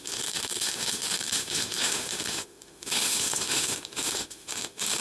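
Thin plastic courier polybag crinkling and rustling as it is handled, with a brief pause about halfway through.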